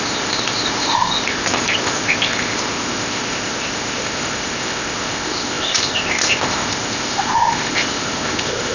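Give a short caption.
Outdoor rural ambience with birds calling.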